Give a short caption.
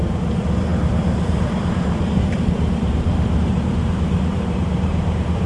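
Steady low engine drone with a faint hum above it, holding an even loudness.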